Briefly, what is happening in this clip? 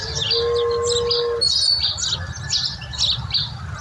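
Many small birds chirping in quick, overlapping calls, over a low steady background rumble.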